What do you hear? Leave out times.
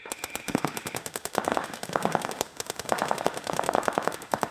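Paintball marker fire.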